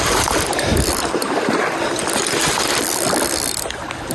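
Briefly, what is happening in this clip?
Spinning reel clicking and whirring steadily under the pull of a hooked king (Chinook) salmon.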